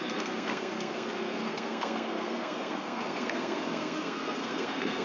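A motor running with a steady hum, with a few faint sharp clicks spread through it.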